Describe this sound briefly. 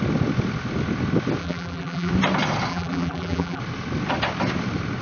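Case 4-390 four-cylinder diesel engine of a 1992 Case 580 Super K backhoe running steadily while the front loader is worked, with a few sharp knocks scattered through.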